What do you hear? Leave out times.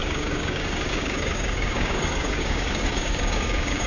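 Steady mechanical running noise.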